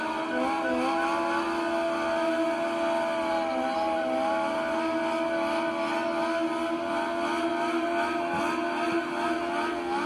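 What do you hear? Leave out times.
A car doing a burnout: its engine held at high, steady revs over the hiss of spinning tyres.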